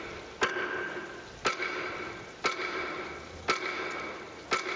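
Hammer blows on a metal manhole cover, five strikes about a second apart, each ringing briefly after the hit.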